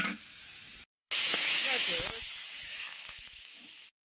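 Sliced pork belly sizzling in a hot wok as its fat renders out. The sizzle breaks off for a moment about a second in, then comes back louder and slowly fades.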